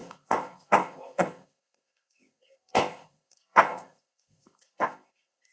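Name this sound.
knocking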